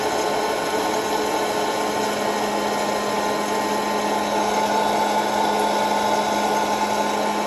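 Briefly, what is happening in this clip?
Hello Kitty hot-air popcorn maker's fan motor running with a steady, even hum, the kernels in its chamber not yet popping.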